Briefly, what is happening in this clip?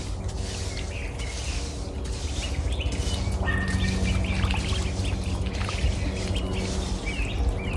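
Ducks dabbling and splashing in shallow muddy puddles, with small wet slurping and dripping sounds over a low steady hum.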